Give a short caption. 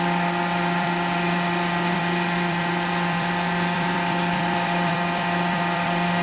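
Mobile scrap baler-press 1719A running with a steady, even mechanical drone while its hydraulic loading crane grips and lifts a car body.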